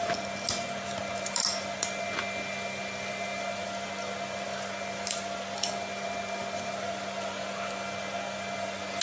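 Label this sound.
hand tools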